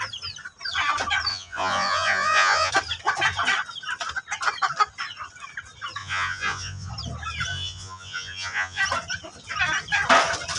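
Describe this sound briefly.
Chickens clucking and calling continuously at feeding time.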